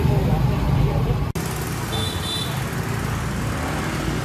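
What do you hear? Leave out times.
Street traffic noise.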